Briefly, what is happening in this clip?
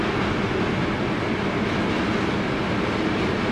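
Freight train rolling past at close range: a steady, loud rumble of wagons on the rails.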